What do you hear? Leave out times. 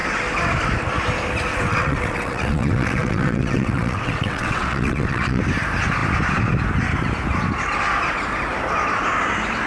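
A large flock of crows calling at their roost.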